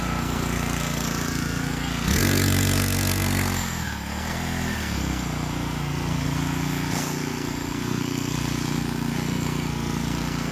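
Mini bike's small engine running steadily. About two seconds in it revs up sharply, its pitch dips and recovers over the next few seconds, and then it settles back to a steady run.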